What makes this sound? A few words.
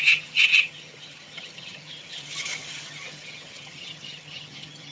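frog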